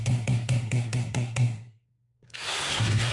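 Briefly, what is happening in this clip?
Hand-tool work on the band saw's metal gear housing: three runs of rapid, evenly repeated scraping strokes.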